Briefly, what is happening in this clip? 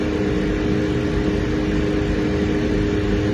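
Steady whirring hum of a wall-mounted split air conditioner running, with a faint steady low tone under it.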